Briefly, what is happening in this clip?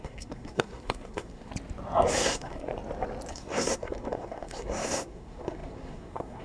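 Close-up eating sounds of noodles: wet mouth clicks and chewing throughout.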